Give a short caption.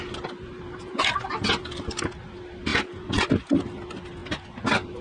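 MDF panels being fastened and fitted into a box frame: a run of short, sharp clicks and knocks.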